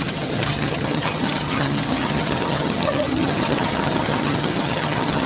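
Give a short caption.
Dog treadmill running steadily under a trotting bulldog: an even mechanical running noise with fine rapid clatter and a faint steady whine.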